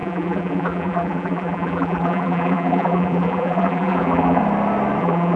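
Porsche Super 90 air-cooled flat-four engine running on a test stand during its first run-in. It speeds up and gets louder about two seconds in.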